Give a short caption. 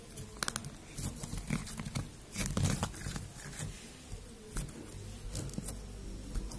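Purple glitter slime being squeezed, stretched and kneaded by hand, making sticky crackling and clicking sounds.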